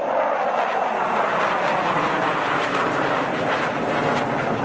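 CF-18 Hornet fighter jet's engines, a loud, steady rush of jet noise.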